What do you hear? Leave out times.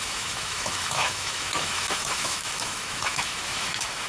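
Soy-sauce seasoning sizzling and bubbling in a frying pan of king oyster mushrooms as it reduces over medium heat, with scattered sharp clicks.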